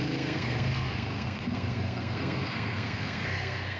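A motor running steadily with a low hum.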